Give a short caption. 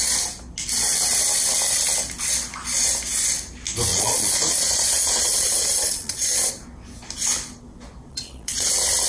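Remote-control toy beetle's small motor whirring in short, irregular stop-start bursts as it scuttles across a wooden floor.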